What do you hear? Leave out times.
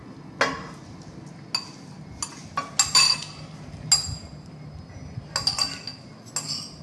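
Metal spoon clinking and scraping against a ceramic bowl as someone eats from it, a dozen or so irregular clinks with brief ringing.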